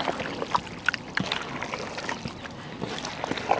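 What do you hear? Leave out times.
A bare hand mixing raw chicken pieces in a thick yogurt marinade: soft, irregular wet squelches and squishes.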